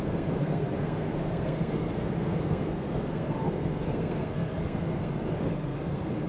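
Police cruiser at about 140 mph: a steady rush of wind and road noise over a low engine drone. A short faint beep sounds about three and a half seconds in.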